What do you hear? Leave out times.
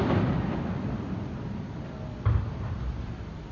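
Aerial firework shells bursting.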